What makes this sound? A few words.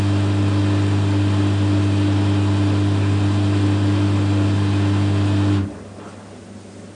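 drain pump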